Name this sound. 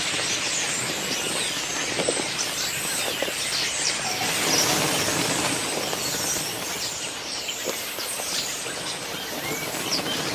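birds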